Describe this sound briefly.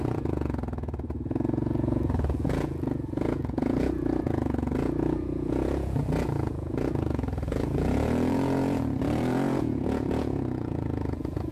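Off-road vehicle engine running under load on a rough trail, its pitch rising and falling as the throttle goes on and off, with rattling and clatter from the vehicle over bumps.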